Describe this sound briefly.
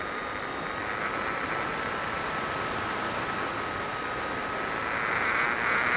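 Electric motor and pusher propeller of a radio-controlled model plane heard from a camera on board: a steady whine over a rush of airflow.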